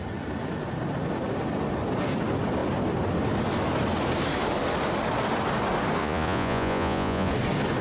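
Ocean surf: a steady rushing wash of breaking waves that grows slowly louder.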